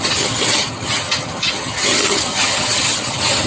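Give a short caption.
Thin clear plastic bag crinkling and rustling in irregular crackles as it is handled and pulled off a plastic blender jar.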